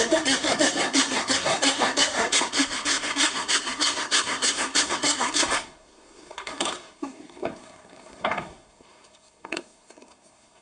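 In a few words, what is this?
hand saw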